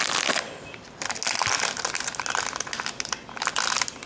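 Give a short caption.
Crinkling and rustling close to the microphone, coming in several bursts with short quiet gaps between them.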